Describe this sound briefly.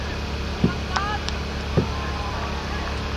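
Open-field ambience.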